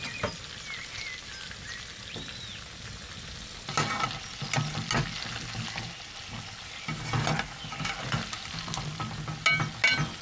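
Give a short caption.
Potato chunks deep-frying in hot oil in a metal saucepan, a steady sizzle.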